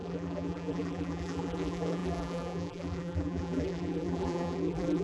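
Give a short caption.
Dirt late model race car engine at racing speed on a qualifying lap, its pitch rising and falling as the car goes down the straights and backs off into the turns.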